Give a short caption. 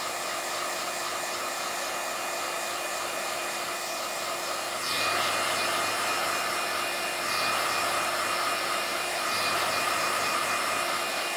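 Handheld iTeraCare terahertz wand running, its built-in fan blowing steadily like a hair dryer with a thin steady whine.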